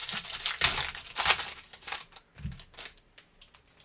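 Foil trading card pack wrapper crinkling sharply in bursts as it is handled and torn open, with a soft low bump about two and a half seconds in; the rustling fades lower toward the end.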